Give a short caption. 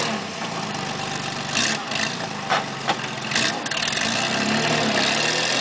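Off-road 4x4 trial buggy's engine working under load as it crawls through a deep rut.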